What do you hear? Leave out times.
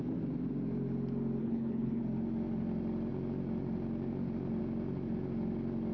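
2006 Honda CBR1000RR's inline-four engine idling steadily while warming up. It is blipped with quick throttle revs that rise and fall.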